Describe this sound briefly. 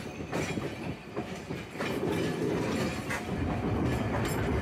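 Hiroden 700-series tram No. 707 pulling into the platform close by, its running noise growing louder as it passes, with its steel wheels clacking irregularly on the rails.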